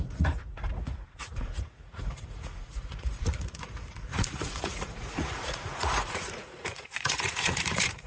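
Clothes on hangers rustling as they are pushed about in a closet, with scattered light clicks.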